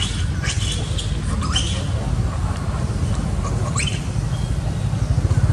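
Short, high-pitched animal squeaks, a handful of times, some sweeping sharply upward in pitch, over a steady low rumble.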